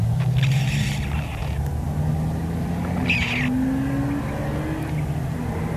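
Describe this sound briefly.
Opel Astra race car's engine heard from a distance, revving up and down repeatedly as the car accelerates and slows through a slalom course.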